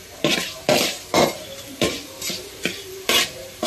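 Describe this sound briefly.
Flat metal spatula scraping and knocking against a metal kadai as fenugreek seeds and asafoetida are stirred in hot coconut oil.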